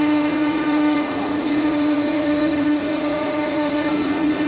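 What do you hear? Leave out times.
Stone CNC router spindle running steadily at a high, even pitch while its engraving bit grinds a relief into a marble slab. The loud, constant tone carries a gritty cutting hiss beneath it.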